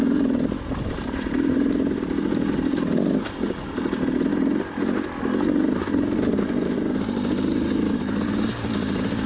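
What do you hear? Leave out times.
KTM 300XC two-stroke dirt bike engine running at low revs, the throttle opened and closed in short surges.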